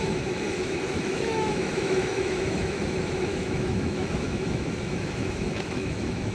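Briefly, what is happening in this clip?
Steady road and wind noise from riding a gravel bike, with a constant hum under it and a few faint squeaks and a click.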